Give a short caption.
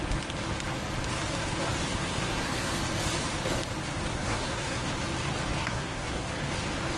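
Fried rice sizzling steadily in a hot wok while a wooden spoon stirs and scrapes through it, with a few light taps of the spoon against the pan.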